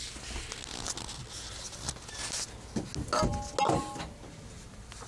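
Scattered light clicks building to a few sharp clinks with a brief ring, loudest about three and a half seconds in: a glass reptile terrarium being handled and knocked as it is opened.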